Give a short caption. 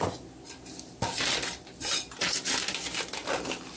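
Paper lace doily rustling and crinkling as hands handle it, with a few light knocks as a cake board is set down on it.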